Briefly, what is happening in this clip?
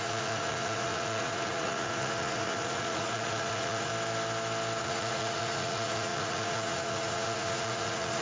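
CNC benchtop milling machine running an end mill through a small metal part: a steady machine whine of several held tones over a constant hiss.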